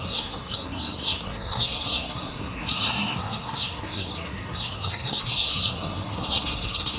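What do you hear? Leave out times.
Backyard songbirds chirping and singing, several at once.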